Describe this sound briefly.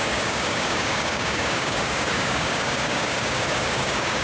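Steady, even rush of flowing creek water over rocks, with no breaks or single events standing out.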